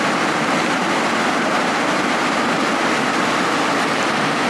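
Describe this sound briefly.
Shallow river water rushing steadily over a rocky bed.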